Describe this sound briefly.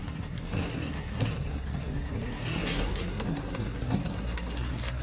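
Inside a 4x4's cabin: the engine runs with a steady low drone while the vehicle crawls over grass, and scattered raindrops tick on the windscreen and roof.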